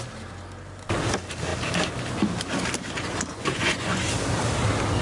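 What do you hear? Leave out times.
Light clicks and rubbing of hands working a small rubber hose off its plastic fitting on a car engine, over a faint low hum.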